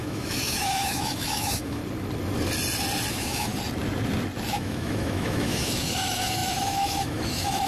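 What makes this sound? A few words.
wood lathe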